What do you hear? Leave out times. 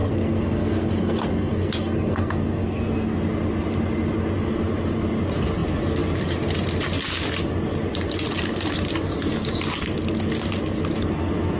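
Steady low hum of the shop's refrigerated freezer cases.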